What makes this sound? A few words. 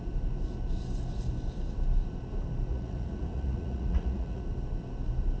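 pencil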